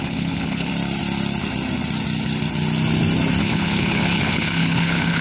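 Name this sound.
lawn mower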